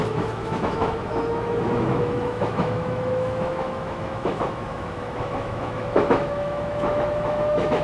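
Enshu Railway electric train heard from the driver's cab as it gathers speed: a motor whine rising slowly in pitch, with the wheels clacking over rail joints about every two seconds.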